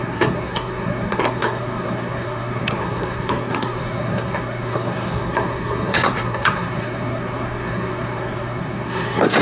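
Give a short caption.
Screwdriver backing small screws out of a Stenner peristaltic pump's plastic feed rate housing: scattered light clicks and ticks.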